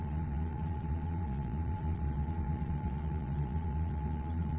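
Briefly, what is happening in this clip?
Steady low roar of a Boeing 787 Dreamliner's engines and rushing air, heard from inside the passenger cabin during the climb after takeoff.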